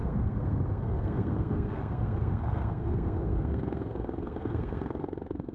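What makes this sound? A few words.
rotary cannon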